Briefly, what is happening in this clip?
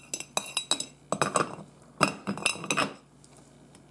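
Metal chandelier chain and its metal canopy clinking and rattling against each other as they are handled, in irregular clusters of small ringing clinks.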